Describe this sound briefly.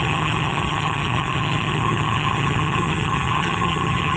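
JCB 3DX backhoe loader's four-cylinder diesel engine running steadily while the front bucket levels soil.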